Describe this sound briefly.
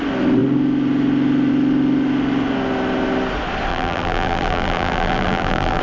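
Vauxhall Omega's 3.2-litre 24-valve V6 (Y32SE) engine with a K&N air filter and custom exhaust, heard close to the intake while driving.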